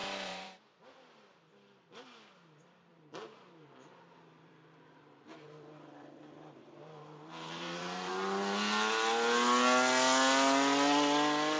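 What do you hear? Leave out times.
Ford Capri 3100 RS racing car's naturally aspirated Cosworth V6 at high revs from inside the cockpit.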